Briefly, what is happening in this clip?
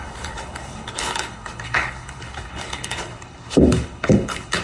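Cordless 20V brad nailer driving brads into a wooden picture frame.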